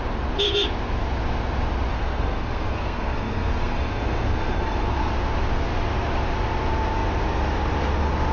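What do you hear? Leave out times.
Heard from inside the cabin of a moving MSRTC bus in heavy monsoon rain: the steady rumble of the bus engine under a dense hiss of rain on the windscreen and tyres on the wet road.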